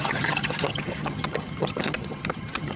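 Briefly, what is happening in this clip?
Thick stew broth and meat pouring and splattering from a foil pouch into a wide cast-iron pot-lid pan.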